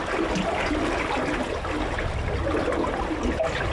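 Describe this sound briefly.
Water splashing and gurgling along the hull of a small wooden sailboat under sail through choppy water.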